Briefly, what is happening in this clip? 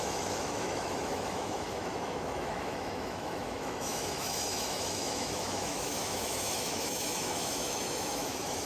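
JR East E217 series electric train pulling out of an underground platform and running steadily past as it gathers speed.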